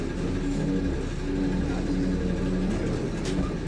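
Engine and road noise of a moving vehicle heard from inside the cabin: a steady low rumble with engine hum, and a few sharp clicks near the end.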